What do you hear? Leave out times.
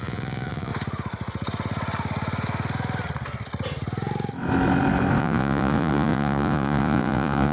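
Bajaj Chetak scooter's two-stroke single-cylinder engine running steadily.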